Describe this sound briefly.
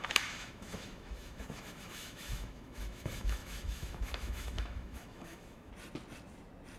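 A pen scratching and rubbing on drawing paper at a drawing board.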